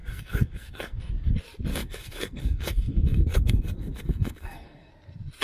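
Excalibur serrated steel hand digger sawing and stabbing through grass sod and soil to cut a plug: rapid rasping strokes with dull thumps, easing off about four seconds in.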